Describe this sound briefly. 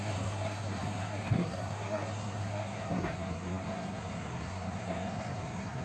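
An engine running steadily with an even low hum.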